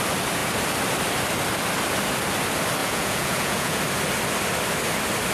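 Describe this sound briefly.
A waterfall rushing in a steady, unbroken wash of white water.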